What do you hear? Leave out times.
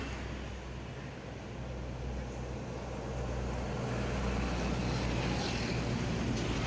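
Road traffic close by: heavy trucks, cars and motorcycles passing one after another, each passing swelling and fading.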